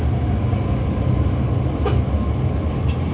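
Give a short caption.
Cabin of an MTR South Island Line S-Train running at speed through a tunnel: a steady low rumble from the wheels and running gear.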